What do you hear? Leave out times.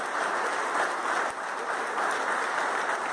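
A church congregation applauding.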